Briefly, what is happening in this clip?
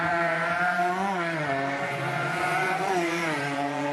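Racing motorcycle engines revving hard over a steady lower engine note.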